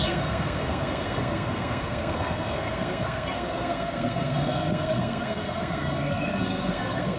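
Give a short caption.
Rushing whitewater on a canoe slalom course's rapids, with a steady droning hum running underneath.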